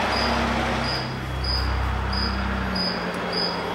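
Cricket chirping steadily, about two short high chirps a second, over a loud low rumble that swells about one and a half seconds in and eases off after three seconds.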